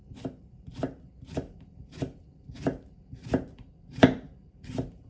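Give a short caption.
A kitchen knife slicing half an onion thinly on a cutting board.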